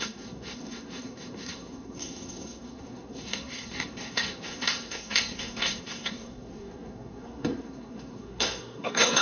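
A hand-twisted salt and pepper grinder grinding seasoning over a stainless steel bowl: a quick run of dry, crunchy clicks for several seconds, stopping about six and a half seconds in. A steady low hum sits underneath.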